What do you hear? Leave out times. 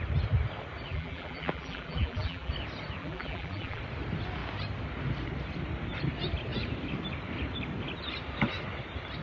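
Small birds chirping over and over in short falling notes, with a low irregular rumble underneath.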